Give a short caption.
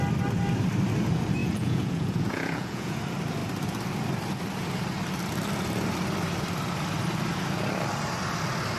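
Dense slow street traffic: motorcycle and vehicle engines running close by.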